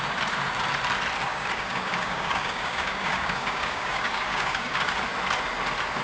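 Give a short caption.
HO-scale Roco model train running on the layout's track: a steady, quiet rolling rattle with many small clicks of the wheels over rail joints and points.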